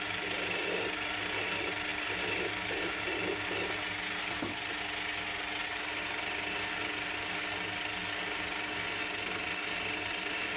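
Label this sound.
lathe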